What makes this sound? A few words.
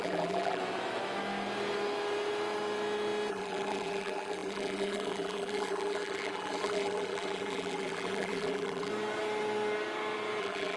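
router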